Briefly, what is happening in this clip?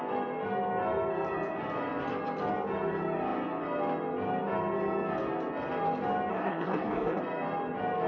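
Church tower bells being change-rung: the bells strike one after another in rows that mostly run down in pitch from the highest bell to the lowest.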